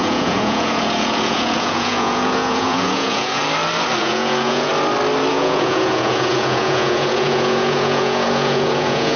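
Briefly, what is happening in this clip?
Two drag-racing cars, a supercharged 1956 Chevrolet gasser and a Chevy Nova, launching and running flat out down the strip. Their engines are loud and rise in pitch again and again as they go up through the gears.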